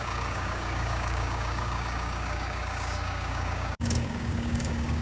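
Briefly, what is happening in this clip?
JCB 3DX backhoe loader's diesel engine running, a steady low engine note whose pitch and loudness change abruptly several times.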